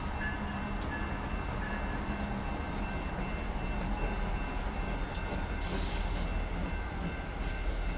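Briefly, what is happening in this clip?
Canadian Pacific diesel locomotives passing close by.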